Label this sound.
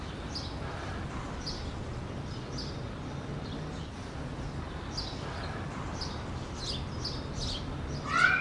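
bird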